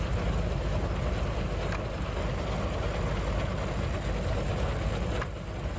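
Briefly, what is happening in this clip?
1911 Case 36 x 58 inch threshing separator running under load as oat bundles are fed in: a loud, steady mechanical din with a low hum.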